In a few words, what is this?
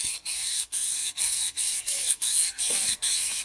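rubbing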